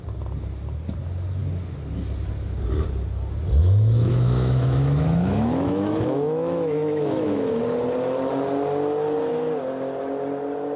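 Tuned 725 hp BMW M3 G80 twin-turbo straight-six with Akrapovic exhaust and a black BMW hatchback held on revs at the start line, then launching hard about three and a half seconds in. The engine note climbs steeply and dips in pitch at several upshifts as the cars accelerate away down the strip.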